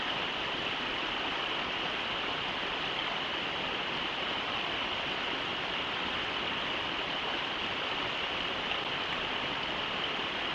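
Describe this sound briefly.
Brooks River rushing steadily, an even hiss of moving water.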